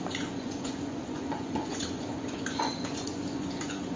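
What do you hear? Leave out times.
Fingers picking at and mixing food on a steel plate: scattered light clicks and scrapes of fingertips and nails on the metal.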